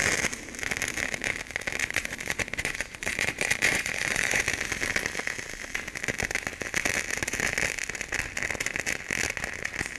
Saint-Georges-d'Hurtières, France - Old candle
Into the Saint-Georges d'Hurtières mine, there's a grave. It's the Emile Skarka memorial, a speleologist who went a lot in the Savoy underground mines with Robert Durand. We give an homage to this person and we light the very very old candle.
7 June 2017